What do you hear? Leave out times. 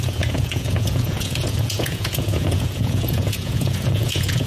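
Wood fire of burning logs crackling.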